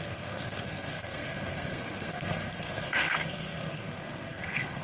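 Thin eggplant slices frying in hot mustard oil in an uncovered pan, a steady sizzle. A brief sharp clatter about three seconds in.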